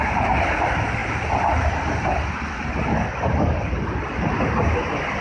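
Steady traffic rumble from the bridge's roadway, mixed with wind on the phone's microphone and faint voices of passing pedestrians.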